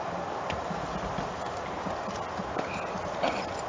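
Honour-guard soldiers' boots striking stone paving as they stamp and march in drill: a series of short, hard footfalls.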